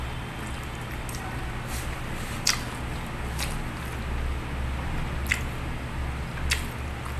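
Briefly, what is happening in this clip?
Close-miked chewing.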